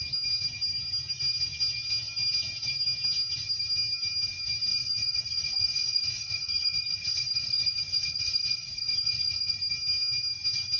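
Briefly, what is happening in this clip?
Steady, high-pitched drone of an insect chorus, with a low rumble underneath.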